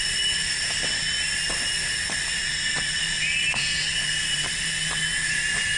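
Steady high-pitched drone of forest insects, with scattered short clicks and scrapes as a small hand tool digs into soil.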